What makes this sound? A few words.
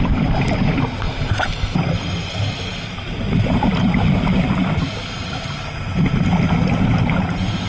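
scuba regulator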